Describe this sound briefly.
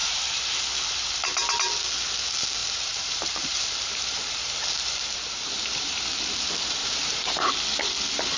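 Diced onions and bacon lardons sizzling in a cast-iron Dutch oven, stirred now and then with a wooden spatula. A steady hissing sizzle runs under scattered sharp clicks.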